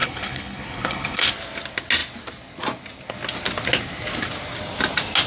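Sharp, irregular plastic clicks as the snap clips of a laptop's LCD front bezel are pressed back into place, the loudest about one and a half and two seconds in and again near the end.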